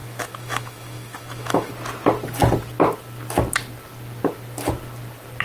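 A person chewing a bite of raw jalapeño pepper: a string of soft, irregular clicks and crunches, over a low steady hum.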